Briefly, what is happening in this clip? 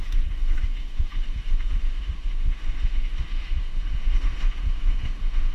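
Wind buffeting the microphone of a chest-mounted action camera on a mountain bike riding a gravel track: a loud, steady low rumble, with the faint rattle of tyres and bike over the loose gravel.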